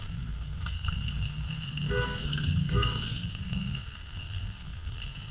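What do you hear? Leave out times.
Fish frying in hot oil in a wok, a steady sizzle throughout.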